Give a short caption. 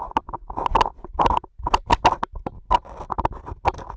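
Loud handling noise picked up by the iRig Mic HD itself as its metal mesh grille head is screwed back onto the body: a rapid, uneven run of scrapes and clicks from the threads and the grille rubbing under the fingers.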